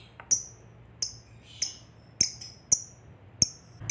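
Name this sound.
lovebird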